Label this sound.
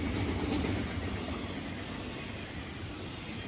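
freight train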